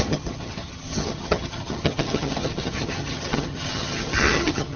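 Crushed corrugated cardboard shipping box being handled and slid off an inner product box: rubbing, scraping and crinkling cardboard with many short knocks and taps, and a louder scrape about four and a half seconds in.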